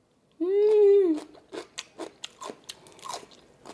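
A person biting and chewing a soy-sauce-pickled cucumber (oiji). A short hummed 'mm' comes about half a second in, then crisp crunches several times a second. The crunch, 'crunchy and crisp' to chew, is the sign of firm, well-pickled oiji.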